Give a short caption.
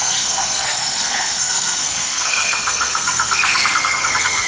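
Birds calling with repeated rapid trills and short whistled notes over a steady high-pitched insect chorus.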